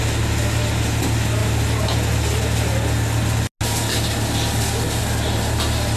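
Steady roar and hiss of a gas wok burner under a wok of hot oil, with a few faint clicks. The sound drops out for an instant just past the middle.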